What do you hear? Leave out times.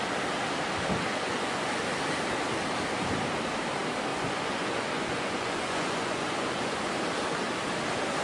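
Atlantic Ocean surf breaking on a sandy beach: a steady, unbroken rush of waves with no separate crashes standing out.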